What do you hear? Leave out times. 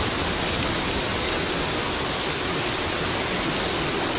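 Steady rainfall, a constant even hiss of falling rain.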